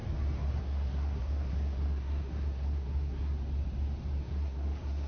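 Tour boat's engine running steadily with a deep, even rumble, under a continuous hiss of wind and rushing water.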